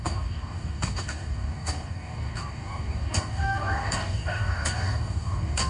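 A rooster crowing in the background, one drawn-out crow about three and a half seconds in, with scattered sharp clicks throughout.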